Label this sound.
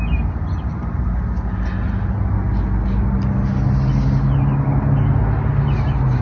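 bird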